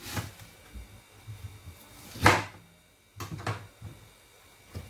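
Knife cutting an onion on a chopping board: a handful of separate knocks, the loudest about halfway through.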